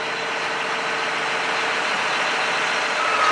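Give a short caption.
John Deere 6190R tractor running, its engine noise growing steadily louder.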